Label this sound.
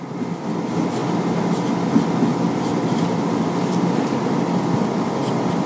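vehicle engine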